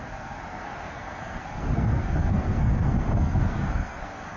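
Thunder rumbling: a low roll that builds about two seconds in and dies away near the end, over a steady background hiss.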